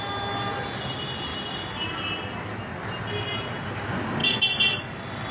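Street traffic noise with vehicle horns honking on and off; the loudest is a quick series of short honks about four and a half seconds in.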